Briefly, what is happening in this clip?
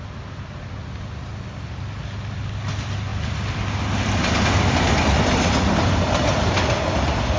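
D19E diesel-electric locomotive approaching with a low rumble that grows louder.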